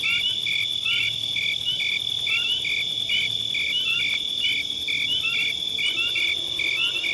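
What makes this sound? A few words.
cricket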